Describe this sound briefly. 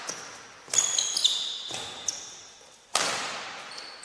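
Badminton rally.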